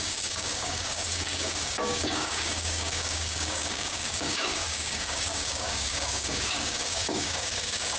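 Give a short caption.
Chickpeas and onion frying in oil in a non-stick pan: a steady sizzle, with a wooden spatula stirring through them and now and then knocking and scraping against the pan.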